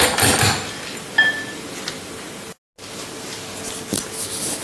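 Wire hand whisk beating egg whites and sugar in a glass bowl: quick, rhythmic clicks of the wires against the glass, about four or five a second, which stop under half a second in. After that it is quiet apart from a single sharp clink about three and a half seconds in.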